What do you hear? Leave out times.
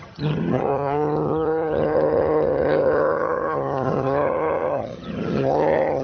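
Tiger vocalizing at close range through cage bars.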